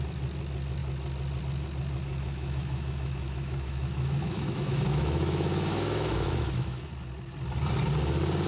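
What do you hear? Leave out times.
A 1962 Oldsmobile Jetfire's turbocharged 215 aluminium V8 is running on an engine stand through open exhaust pipes.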